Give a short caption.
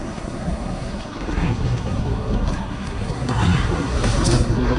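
Seawater rushing and splashing along a surfboard moving through choppy water, with wind buffeting the microphone.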